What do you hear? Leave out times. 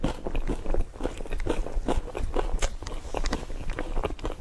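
Close-miked biting and chewing of a soft crepe-wrapped dessert: dense small mouth clicks and smacks.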